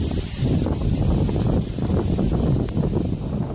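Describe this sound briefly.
Wind buffeting the camera microphone: an uneven low rush that swells and dips in gusts.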